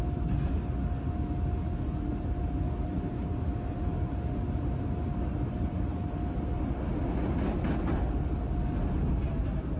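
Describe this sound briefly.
CTA Brown Line "L" train running between stations.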